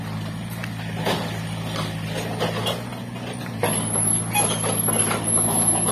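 Mini excavator engine running steadily with a low hum, with scattered knocks and rustles over it. A thin, high-pitched whine joins about three and a half seconds in and carries on.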